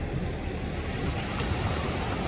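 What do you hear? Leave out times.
Surf breaking and washing on a beach with wind buffeting the microphone.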